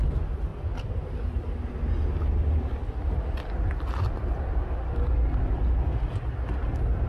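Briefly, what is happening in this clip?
Steady low rumble of wind on the microphone with scattered clicks of camera handling.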